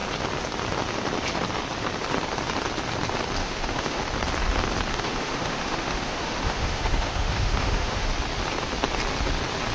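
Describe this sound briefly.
Heavy rain falling steadily, an even hiss of countless drops.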